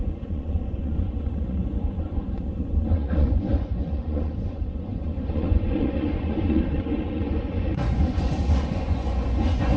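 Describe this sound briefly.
Train running along the rails, heard from inside a passenger car: a steady low rumble with wheels clacking over the track.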